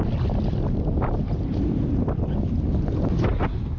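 Loud wind buffeting on the microphone over the rush of water along a Yamaha jet ski's hull and the running of the craft, with a few brief splashes or knocks.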